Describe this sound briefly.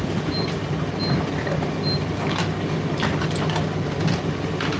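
Indesit IDC8T3 condenser tumble dryer running mid-cycle: a steady low hum of the motor and fan with the drum turning, and irregular light clicks and knocks of the load tumbling inside.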